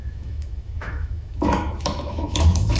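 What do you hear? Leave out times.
Metal clicks and handling rustles from two large pliers working an iron chandelier chain as a pried-open chain link is squeezed shut and the pliers come off.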